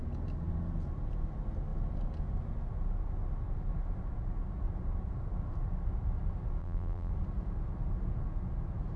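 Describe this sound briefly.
Inside the cabin of a DS7 Crossback with its 2.0 BlueHDi four-cylinder diesel.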